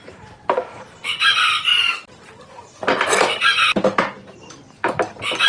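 Sharp wooden knocks and clatter as pine boards are handled and set down on a workbench. A rooster crows twice, about a second in and again at the very end.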